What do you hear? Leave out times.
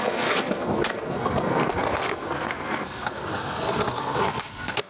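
Skateboards rolling on concrete, with a metal handrail grind and many sharp clacks from tail pops and landings.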